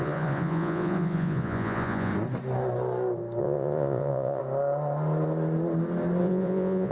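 Rally car engine running hard as the car powers away from a hairpin. Its note is steady at first, drops in pitch about one and a half seconds in, then climbs slowly as it accelerates.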